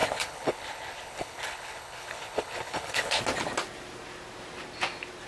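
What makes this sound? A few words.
baby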